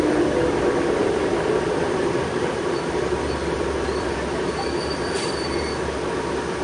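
Inside a moving New Flyer C40LF natural-gas transit bus: the drivetrain runs with a steady whine over road and cabin noise. A deeper rumble joins about two and a half seconds in.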